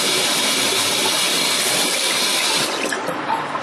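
Tap water running into a bathroom sink and over a hand, shut off about three seconds in.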